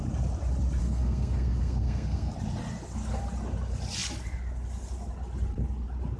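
Steady low rumble of a moving houseboat, with wind buffeting the microphone. A brief hiss comes about four seconds in.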